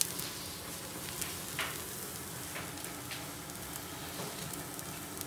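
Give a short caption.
Bread slices sizzling in a little refined oil in a frying pan as they toast brown, with a few light knocks against the pan.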